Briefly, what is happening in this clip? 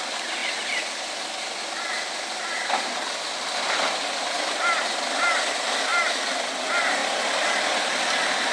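Mazda Bravo 4x4 ute driving slowly away over a rough dirt track, its engine a faint, even wash of sound.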